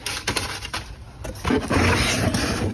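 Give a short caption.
Crumpled kraft packing paper and a cardboard box rustling and scraping in uneven bouts, with a few knocks, as a desiccant air dryer is handled and lifted out of its box.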